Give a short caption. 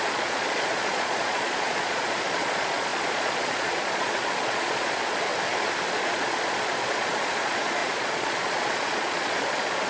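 Waterfall pouring down a rock face and splashing onto stones, a steady rush of falling water.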